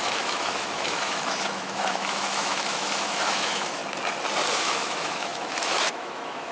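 Dry concrete mix pouring from a bag into a post hole around a wooden post, a steady grainy hiss of sand and gravel running down into the hole, with a louder rush just before it stops abruptly about five and a half seconds in. The mix is being set in the hole dry, to be wetted afterwards.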